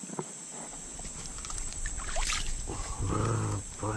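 A man's drawn-out low grunt, held for about a second near the end, over a low rumble of handling noise on the moving camera's microphone, with a single sharp click about halfway through.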